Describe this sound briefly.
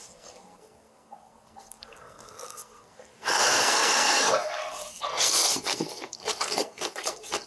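Close-miked eating: chewing pork belly and minari with rapid wet mouth clicks and smacks.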